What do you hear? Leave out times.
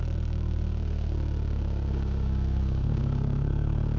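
A motorcycle engine heard close up on the moving bike, revs rising and falling as it rides through a run of bends.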